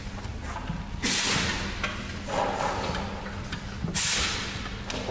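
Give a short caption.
A concert hall hushed between the movements of a concerto.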